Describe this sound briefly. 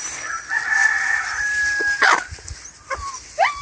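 Free-range chickens clucking and calling as they forage: many short, irregular calls.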